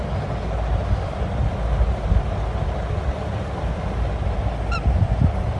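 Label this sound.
cockatiel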